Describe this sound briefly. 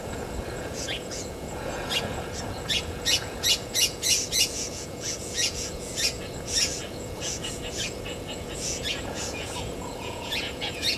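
Wild birds calling and chirping in many short, high, repeated notes.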